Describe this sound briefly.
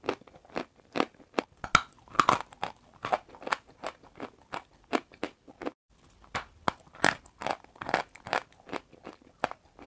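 Close-miked crunching and chewing of a bitten block of sawn chalk: a rapid run of sharp, dry crunches. It is broken off abruptly several times and starts again each time.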